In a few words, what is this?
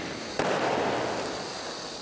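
firework barrage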